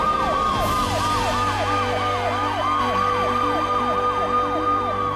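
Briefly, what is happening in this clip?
Several police car sirens sounding together.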